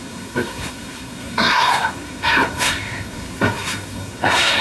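A person breathing hard during mountain climbers: a handful of short, quiet exhales, one every second or so.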